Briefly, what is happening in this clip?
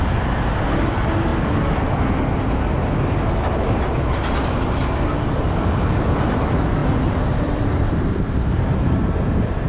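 Steady wind rush on a helmet-mounted camera's microphone while riding a motorbike, mixed with road and traffic noise.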